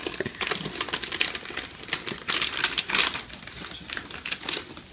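Plastic snack packet crinkling as it is handled and torn open, a dense run of sharp, irregular crackles that stops shortly before the end.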